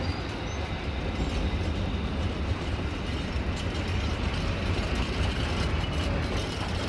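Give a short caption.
Freight wagons of a train rolling past close by, with wheels rumbling and clattering on the rails.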